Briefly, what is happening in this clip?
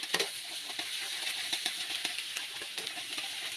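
Sliced onions frying in hot oil in a metal kadai, a steady sizzle, with a metal spatula scraping and clicking against the pan as they are stirred.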